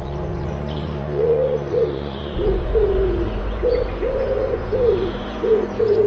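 Domestic pigeons cooing: a run of repeated low coos, each about a second long, starting about a second in, over a steady low rumble.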